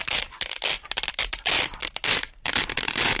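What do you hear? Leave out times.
Velcro hook circle peeled off knit fabric close to the microphone.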